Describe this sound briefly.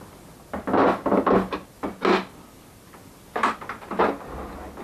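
Melitta Barista TS Smart coffee machine's casing and parts being handled and fitted by hand: irregular knocks, clicks and short clattering bursts.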